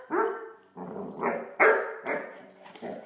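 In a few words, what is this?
dog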